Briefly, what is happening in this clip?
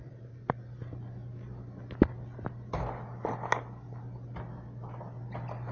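A steady low hum of the restroom, broken by a few sharp clicks and knocks.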